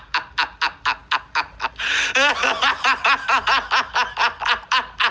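A person laughing hard in quick, even bursts, about five a second, with a longer high-pitched sound about one and a half seconds in, played back from a phone voice message.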